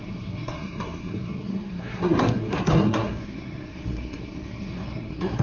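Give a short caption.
Flat metal drain tool scraping and clanking against a stainless steel sink's drain basket as it is turned to tighten the drain down.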